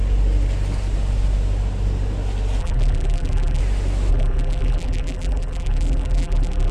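Engine of a motorized outrigger boat (bangka) running steadily at cruising speed, a constant low drone, with wind and water rushing past the hull.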